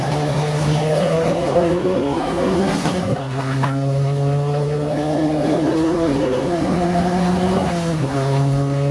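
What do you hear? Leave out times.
Cosworth car's engine running hard on a track lap.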